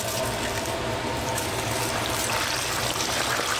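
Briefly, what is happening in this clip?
Battered chicken deep-frying in a large pot of hot oil: a steady sizzle and bubbling, with a few light clacks of metal tongs early on.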